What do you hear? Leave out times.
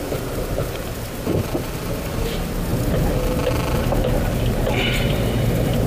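Low, steady rumble of a car's engine and cabin heard from inside the moving car at low speed, with scattered light clicks and ticks.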